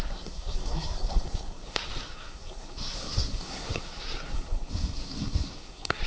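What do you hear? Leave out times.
Wind rushing over the helmet camera's microphone as a paraglider flies, a low rumble that swells and fades in gusts.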